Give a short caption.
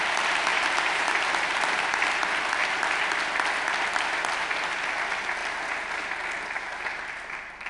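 Audience applauding. The clapping starts at once, holds steady.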